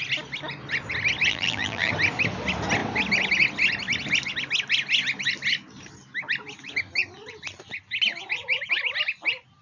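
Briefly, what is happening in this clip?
A group of two-week-old goslings peeping continuously, many high, rapid cheeps overlapping.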